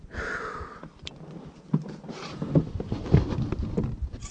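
A heavy breath out, followed by scattered clicks and rustling as fishing tackle is handled against an inflatable PVC boat.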